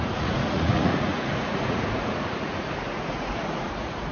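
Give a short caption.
Small sea waves breaking and washing up a sandy beach.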